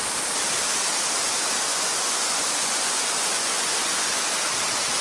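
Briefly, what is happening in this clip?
A tall waterfall plunging down a rock face: a loud, steady rush of falling water.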